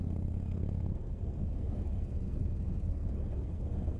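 Motorcycle engine running at a steady pace with a steady rush of noise, as heard from a rider-mounted microphone.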